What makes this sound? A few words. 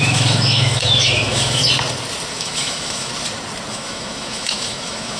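bird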